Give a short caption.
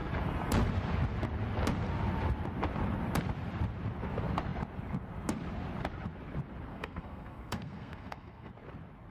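Aerial fireworks display.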